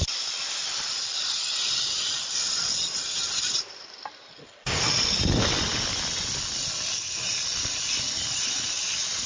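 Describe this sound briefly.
Handheld water-fed marble cutter with a diamond blade cutting through a granite slab: a steady hissing grind of blade on wet stone.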